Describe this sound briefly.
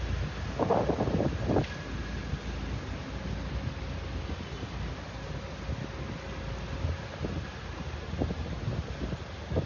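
Wind buffeting an outdoor phone microphone: a steady low rumble with several louder gusts.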